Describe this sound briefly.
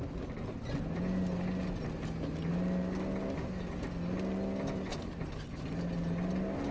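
Off-road rally car's engine under hard driving, its pitch climbing and dropping again and again as it accelerates and changes gear, over a constant rush of noise.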